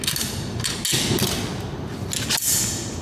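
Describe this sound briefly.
Scattered metallic clicks and clinks of bolts, washers and a seat load-cell sensor being handled and set against a steel seat rail, with a few short rustles in between.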